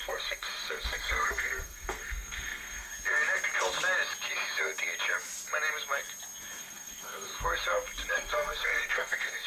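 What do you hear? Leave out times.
Voices received over an ICOM radio, thin and narrow-band from the radio's speaker, talking in several stretches with short pauses.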